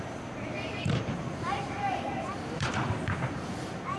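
Soccer ball kicked on indoor turf: two sharp thumps about a second and a half apart, with a lighter knock soon after the second.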